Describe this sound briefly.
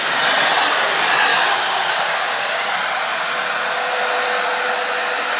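InterCity passenger coaches passing at speed and running away down the line: a steady rush of wheel and rail noise that slowly fades.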